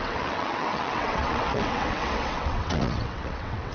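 Car doors of a Mitsubishi Eclipse Spyder convertible: a light latch click a little under two seconds in, then a louder door thud about three seconds in, and another small click near the end as the passenger door is opened, over steady street background noise.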